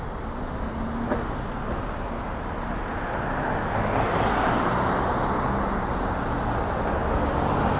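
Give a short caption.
City street traffic.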